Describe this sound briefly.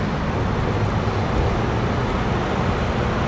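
Fire engine's diesel engine running steadily as the truck drives past, a low hum under a steady wash of road noise.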